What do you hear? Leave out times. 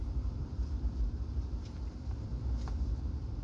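Steady low rumble of a passenger train running on the rails, heard from inside the carriage.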